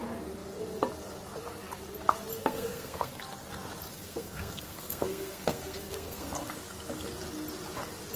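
A plastic spatula stirring pieces of fried mutton in a non-stick frying pan: scattered scrapes and clicks of spatula on pan over a faint sizzle.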